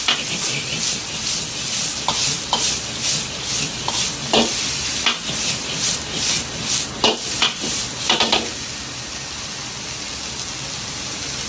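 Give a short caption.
Sliced onions stir-fried in a carbon-steel wok over a gas wok burner: a steady sizzle and burner noise.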